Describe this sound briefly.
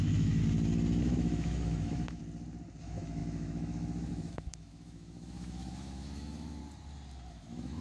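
A first-generation Subaru Impreza's flat-four engine revving up and down while its tyres squeal without a break as the car drifts in circles on asphalt.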